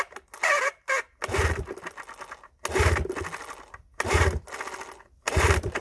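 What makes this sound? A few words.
outboard engine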